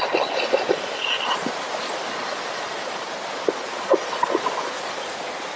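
Steam cleaner's single-hole nozzle hissing steadily as it blasts steam into a car's center console and cup holder to loosen dirt, with a few faint ticks from spattering water.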